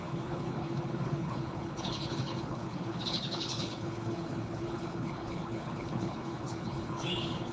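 Steady low background hum with three short scratchy rustles, about one and a half, three and seven seconds in: gauze dressing being handled and peeled off a toe with gloved hands.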